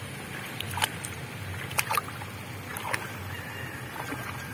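Shallow muddy paddy water sloshing around a small child's legs as he wades, with a few brief small splashes about one, two and three seconds in, over a low steady background rumble.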